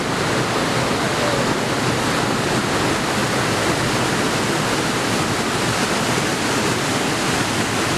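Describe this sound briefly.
Steady rush of white water tumbling over rocks in a rocky forest stream.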